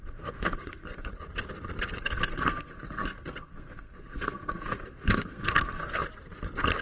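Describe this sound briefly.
Mountain bike clattering and rattling over a rocky trail: tyres crunching on loose stones, with irregular knocks and metallic jangling from the bike as it is shaken over the rocks.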